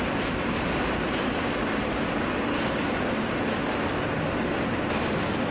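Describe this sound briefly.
Subway train in motion heard from inside the car: a steady rumble of wheels on the rails, with a low hum and faint clickety-clack.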